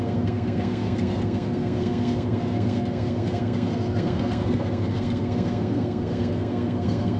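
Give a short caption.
HGMU-30R diesel-electric locomotive running at speed: a steady engine drone with wheel-on-rail noise.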